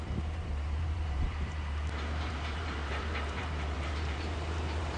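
Wind rumbling on the microphone, steady and low, with a run of faint rapid ticks in the middle.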